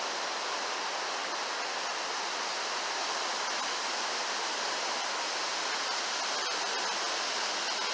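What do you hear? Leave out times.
Shallow stream running over rocks.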